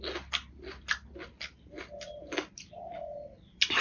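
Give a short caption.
A person chewing and crunching crisp pani puri (golgappa) shells close to the microphone, an irregular run of crunches with a few louder ones.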